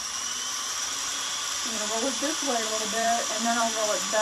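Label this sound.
electric motor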